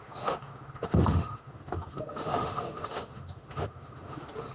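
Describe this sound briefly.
Heavy thumps and knocks against the wooden hull and boards of a small boat as people step about and shift a large cloth-wrapped tuna.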